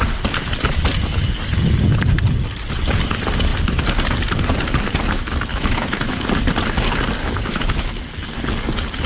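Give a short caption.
Mountain bike being ridden down a rough trail: tyres running over dirt and stones and the bike rattling, with a dense stream of clicks and knocks over a steady rough noise and low rumble.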